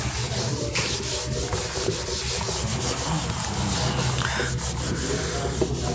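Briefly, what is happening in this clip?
A steady scratchy rubbing noise with many small clicks, over a low steady hum.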